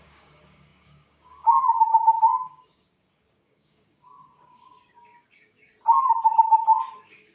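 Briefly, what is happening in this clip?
Zebra dove (perkutut) of a local crossbred line cooing.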